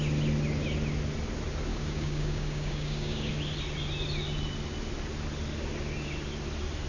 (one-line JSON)
{"title": "hoscheid, plane crossing valley - hoscheid, valley sound", "date": "2011-06-05 20:20:00", "description": "Walking uphill the forest path. Listening to the sound of the valley as a plane crosses the sky. Recorded in early spring in the early evening.\nHoscheid, Talklang\nDen Waldweg hinauf gehend. Auf das Geräusch des Tales lauschend, als ein Flugzeug am Himmel fliegt. Aufgenommen im frühen Frühling am frühen Abend.\nHoscheid, bruit de la vallée\nEn montant le chemin de forêt vers la colline. Écoutons le bruit de la vallée tandis qu’un avion traverse le ciel. Enregistré au début du printemps en début de soirée.\nProjekt - Klangraum Our - topographic field recordings, sound objects and social ambiences", "latitude": "49.95", "longitude": "6.06", "altitude": "323", "timezone": "Europe/Luxembourg"}